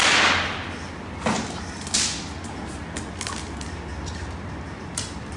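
A sudden loud sound that fades over about half a second, then two lighter knocks and a scatter of light ticks and clicks: a kitten pouncing and batting a small toy across a hard marble floor.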